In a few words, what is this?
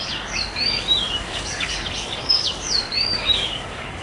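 birds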